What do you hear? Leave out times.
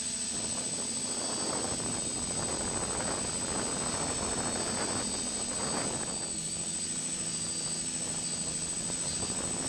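FPV racing drone's electric motors and propellers whining in flight, their pitch rising and falling with the throttle, with air rushing over the drone's own microphone. A steady high-pitched whine sits above it.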